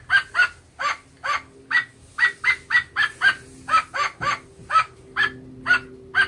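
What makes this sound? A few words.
dog barking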